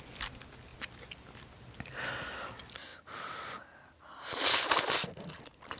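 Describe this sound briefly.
A person eating jjajang buldak rabokki, black-bean-sauced chewy noodles and rice cakes: several loud slurps of noodles, with steady chewing and wet mouth clicks in between.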